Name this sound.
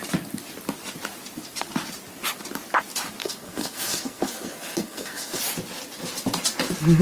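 puppy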